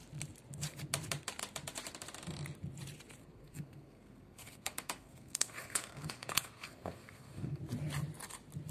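Slime squeezed and kneaded by hand, giving rapid crackling and popping clicks in clusters, with a short pause about two and a half seconds in.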